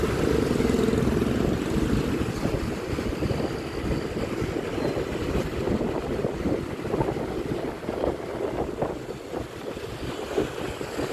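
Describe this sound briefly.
A Honda Click 125i scooter being ridden in city traffic: its small engine runs steadily under continuous road and wind rush.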